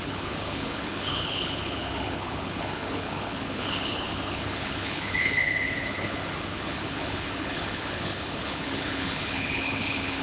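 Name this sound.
machinery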